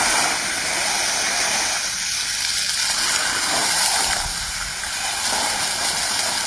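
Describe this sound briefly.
A water fountain jet spraying and falling onto wet ground, a steady hiss of splashing water.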